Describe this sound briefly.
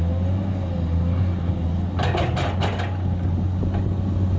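Komatsu PC210 hydraulic excavator's diesel engine running steadily under digging load.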